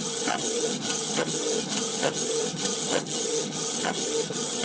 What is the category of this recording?
Sound effects > Objects / House appliances